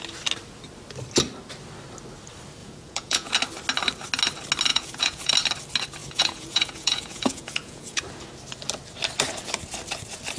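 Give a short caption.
Small steel screws clinking against each other and against the aluminium clutch cover of a 1975 Suzuki TS250 engine as they are picked out and set in, in scattered sharp clicks and short clatters.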